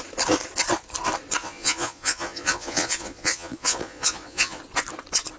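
A rapid series of sharp crackles and cracks, about four a second, from frozen chocolate malt balls (Maltesers-type candy) that have been frozen until they split.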